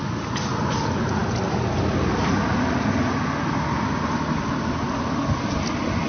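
Steady road-traffic noise, the rumble of motor vehicles on the road, with a few faint high ticks.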